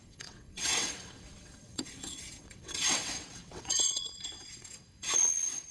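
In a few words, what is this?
hammer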